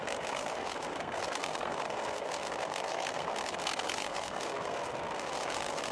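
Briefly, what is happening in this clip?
Steady rush of wind and road noise over a camera mounted on a road bike's handlebar during a fast descent.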